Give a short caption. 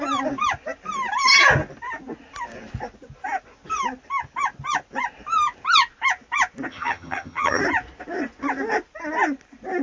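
A litter of young puppies play-fighting: a constant run of short high-pitched yips and whimpers mixed with small growls, with a few sharper, louder cries.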